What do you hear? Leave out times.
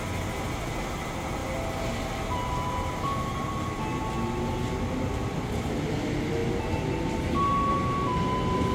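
A JR 205 series electric commuter train pulling away from the platform and gathering speed as its cars roll past, with the whine of its traction motors rising in pitch.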